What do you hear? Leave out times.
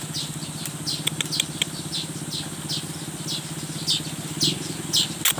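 Steady, finely pulsing low drone of an idling engine.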